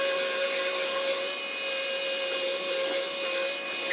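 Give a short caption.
Random orbital sander with a hose-connected dust extractor, running steadily as it sands the old paint off a wooden beehive box: a steady whine over a broad hiss of sanding and suction.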